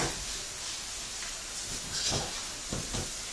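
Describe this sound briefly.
A cat pawing and scrambling on a fabric sofa after a toy mouse.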